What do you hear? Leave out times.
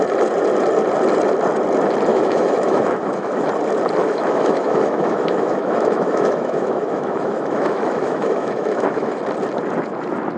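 Steady rushing noise from riding a bicycle along a tarmac lane: wind on the microphone and tyre noise, with faint rattles and clicks from the bike.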